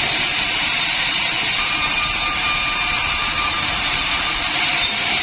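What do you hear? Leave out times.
Vertical band sawmill running and cutting meranti timber: a steady hiss of the blade through the wood.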